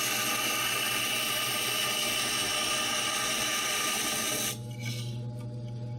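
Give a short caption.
Scraper blade being ground at a 5-degree negative rake on a running 600-grit diamond wheel: a steady motor hum under an even grinding noise.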